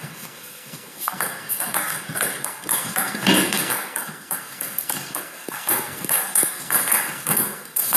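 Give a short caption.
Table tennis ball clicking repeatedly against paddles and the table during rallies, with voices in the background.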